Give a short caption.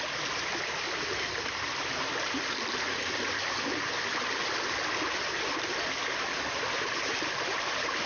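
Steady rush of flowing river water.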